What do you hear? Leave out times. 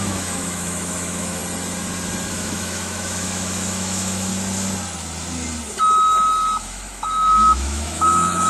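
Caterpillar 950 wheel loader's diesel engine running and revving up and down as the loader works.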